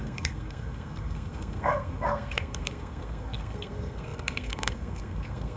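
A cat crunching dry kibble close up, with scattered sharp crunches and clicks. A short pair of calls from another animal sounds twice, about one and a half seconds in and near the end.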